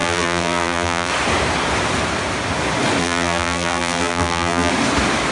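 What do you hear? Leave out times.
Steady splashing of two swimmers doing front crawl in an indoor pool, arms stroking with hand paddles and legs kicking with fins, a continuous wash of churning water.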